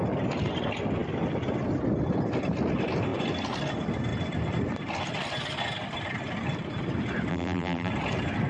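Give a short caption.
A motor vehicle running steadily on the move, with wind and road noise.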